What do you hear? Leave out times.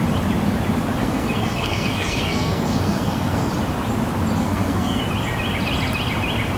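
Open-country ambience: a steady background hiss.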